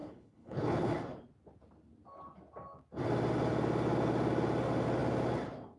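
Electric sewing machine stitching: two short bursts, then a steady run of about two and a half seconds with a fast, even needle rhythm. These are the first stitches of a seam, with a little backstitching to lock it.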